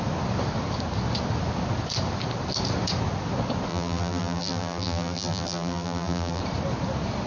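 Hens pecking at peanuts on bare ground: scattered sharp beak taps, several in quick succession in two short clusters, over a faint steady low background.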